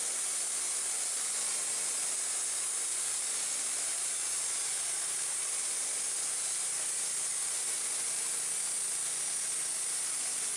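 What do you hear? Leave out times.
Wood-Mizer LT15 band sawmill.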